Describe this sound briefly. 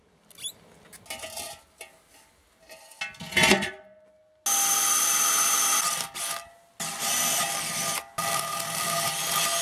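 MIG welder hissing and crackling as it welds steel, in a few cut-together stretches.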